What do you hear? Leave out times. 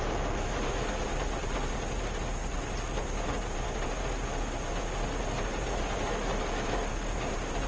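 Rain falling on a 1974 Valiant, heard from inside the closed cabin: a steady patter of drops on the windshield and body.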